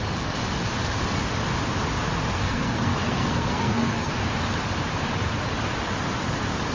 St Marys Graveyard, Oakley, UK - Napping in Graveyard
Crows and creaking trees during a windstorm while I napped, exhausted from a long bike ride, at a graveyard of a 14th century church.